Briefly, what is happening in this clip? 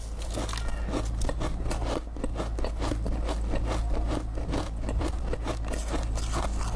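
Close-miked crunching of white powdery ice being bitten and chewed: many quick, crisp, irregular crackles.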